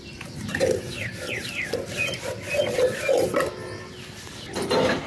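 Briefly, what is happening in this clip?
Metal pots and dishes being washed by hand, clinking and scraping against each other.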